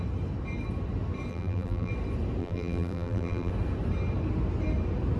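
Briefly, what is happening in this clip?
Amtrak California bilevel passenger cars rolling past along the platform: a steady rumble of wheels on the rails.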